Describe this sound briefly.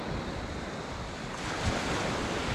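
Sea surf washing onto a beach, a steady rush that swells and eases, with wind buffeting the microphone in low rumbles.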